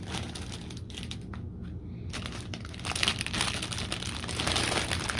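Shiny foil envelope crinkling as it is handled and turned over, with recipe cards sliding out of it. The crinkling is lighter early on and grows denser and louder in the second half.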